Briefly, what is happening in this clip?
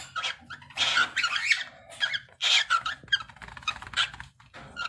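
A pair of lutino cockatiels mating, giving a rapid string of short, squeaky chirps.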